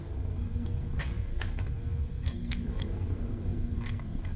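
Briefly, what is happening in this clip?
Scattered light metallic clicks and taps of a screwdriver and small parts against a tractor hydraulic pump as the cable-drive screw and adapter are worked into place, over a steady low hum.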